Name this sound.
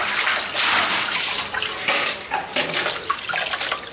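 water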